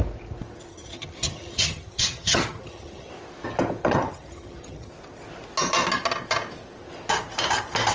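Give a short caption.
Radish being sliced on a mandoline slicer.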